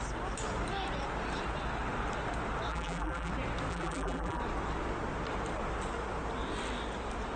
Zarasai, Lithuania, amusement park
Sennheiser Ambeo Smart headset recording in amusement park